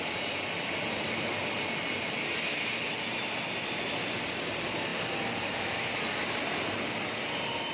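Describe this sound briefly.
Steady roar of machinery running in a large factory hall.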